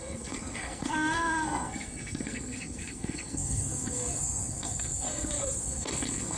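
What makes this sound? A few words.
tennis racket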